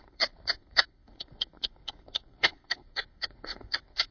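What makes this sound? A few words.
tongue clucking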